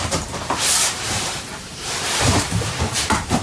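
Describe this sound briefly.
Light knocks, taps and clicks of wooden shelf boards and tools being handled while the shelves are fitted, with rustling of clothing in between.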